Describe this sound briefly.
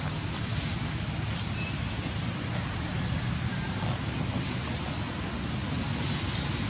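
Steady low outdoor rumble, like distant road traffic.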